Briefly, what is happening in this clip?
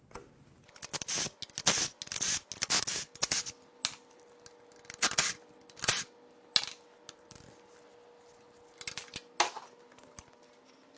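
Metal tools and parts clinking and clanking irregularly as bolts and brackets of the secondary air injection plumbing are worked loose on an engine. A faint steady hum runs underneath.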